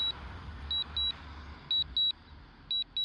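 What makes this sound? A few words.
drone controller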